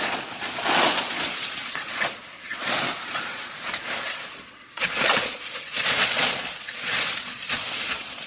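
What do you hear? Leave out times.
Footsteps crunching over dry leaf litter while pushing through undergrowth, with leaves and branches rustling and brushing past. The sound is irregular, with sharp crackles mixed into the rustle.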